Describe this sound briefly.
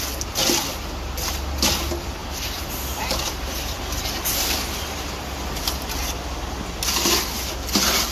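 Scattered scrapes and knocks of hand tools working wet concrete in a steel wheelbarrow, over a steady low rumble.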